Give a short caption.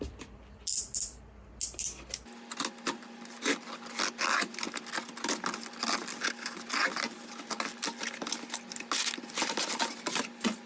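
A cardboard shipping box being cut open with a snap-off utility knife and handled.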